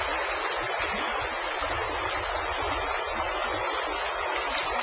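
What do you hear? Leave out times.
Stream water rushing steadily.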